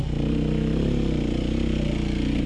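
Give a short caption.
Suzuki RM-Z450's single-cylinder four-stroke engine running at low revs, with several bursts of throttle as the bike is worked over rocks, and a few knocks from the bike against stone.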